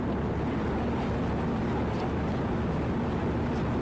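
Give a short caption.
Loud, steady rumble and wind noise from a toboggan cart running down the Badaling Great Wall slide track, with a faint hum that comes and goes.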